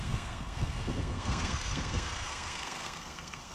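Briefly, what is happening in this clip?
Cyclocross bike ridden over the rollers of a pumptrack.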